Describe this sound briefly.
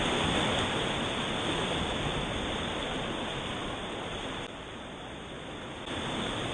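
Whitewater rapids rushing steadily, heard from an action camera close to the water.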